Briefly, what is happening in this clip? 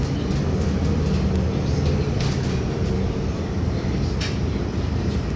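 Cabin sound of a 2018 Hometown Trolley, a bus built to look like a streetcar: its engine runs with a steady low drone. A few light clicks and rattles sound now and then.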